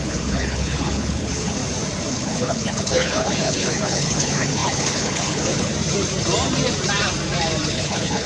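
Indistinct voices over a steady, dense background noise.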